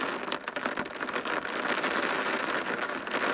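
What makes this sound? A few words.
rain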